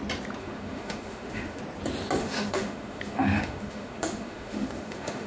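Metal fork clicking and scraping against a ceramic plate while twirling and lifting noodles, a few sharp ticks spread out, with one louder, fuller brief sound about three and a half seconds in.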